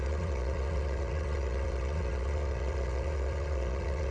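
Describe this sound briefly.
Case IH Puma 225 CVX tractor's six-cylinder diesel engine running steadily, heard close to its exhaust stack.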